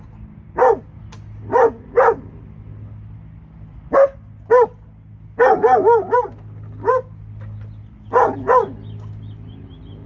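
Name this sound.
dog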